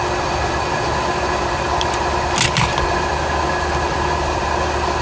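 Steady mechanical hum with two sharp clicks in quick succession about halfway through, from small parts and needle-nose pliers being handled on a workbench.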